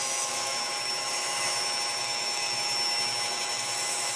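Table saw running steadily at full speed, an even whine with several high steady tones, as the plywood base of a crosscut sled is pushed through the raised blade to cut its centre kerf.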